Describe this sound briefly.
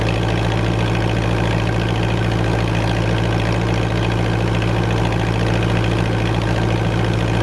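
1958 Massey Ferguson 35 tractor's Standard four-cylinder engine running at a steady, even speed as the tractor works the field.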